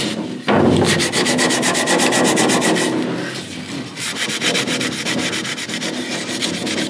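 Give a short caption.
Burgundy Scotch-Brite pad rubbed by hand back and forth along the bare wood of a Telecaster neck: a steady scrubbing hiss with a few brief pauses and sharp restarts. It is de-whiskering the wood, knocking down the fibers raised by wetting to leave it smooth.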